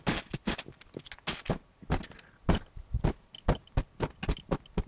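Irregular sharp clicks and knocks, about four a second, close to the microphone: handling noise.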